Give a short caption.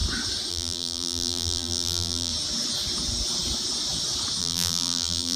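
Steady, high-pitched chorus of summer insects, with a faint low rumble beneath it.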